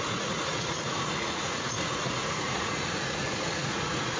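Electric hand mixer running steadily, its beaters whisking a thin egg batter in a glass dish.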